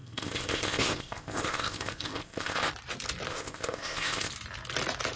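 Plastic mailer bag and paper wrapping crinkling and tearing as a parcel is pulled open by hand, in irregular crackles with a louder one about a second in.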